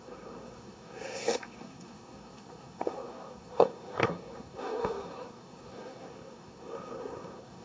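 A man breathing hard through his open mouth against the burn of a superhot chili pepper, with one sharp hissing breath about one and a half seconds in and a few sharp clicks near the middle.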